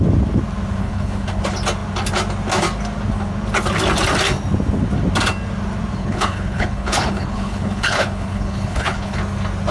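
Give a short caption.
Diesel engine of a Volvo wheeled road-rail excavator running steadily.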